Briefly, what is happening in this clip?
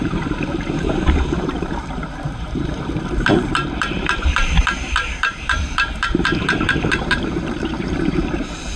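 Scuba diver breathing through a regulator underwater.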